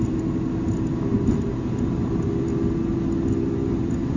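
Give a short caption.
Train running along the line, heard from the driver's cab.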